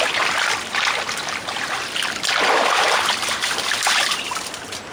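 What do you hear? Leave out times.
Shallow muddy water splashing and sloshing as people wade, grope about in it with their hands and stride through it. The splashes come irregularly in clusters.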